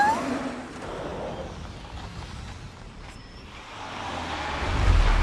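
Motor vehicle running as it drives past and pulls in, an even road noise with a low rumble that swells near the end.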